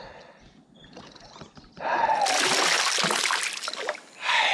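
A hooked fish thrashing and splashing at the water's surface during the fight. Loud splashing breaks out about two seconds in and eases off before picking up again near the end.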